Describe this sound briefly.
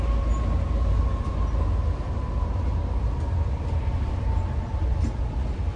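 Mercedes-Benz O500R 1836 coach underway, heard from inside the passenger cabin: a steady deep rumble of diesel engine and road noise, with a faint whine that drifts slowly up and down in pitch.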